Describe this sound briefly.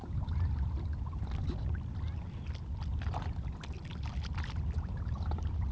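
Underwater sound picked up by a camera held below the surface: a steady muffled low rumble of water against the housing, with scattered clicks and crackles.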